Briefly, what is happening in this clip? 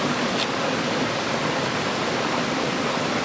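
Steady rush of running stream water, even and unbroken.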